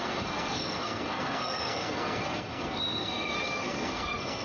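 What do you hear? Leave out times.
Train cars rolling through a curve, with the wheels squealing against the rails in several high, steady tones that come and go over a continuous rolling rumble.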